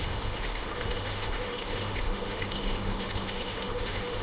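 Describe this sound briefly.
Aquarium water trickling steadily over a low steady hum.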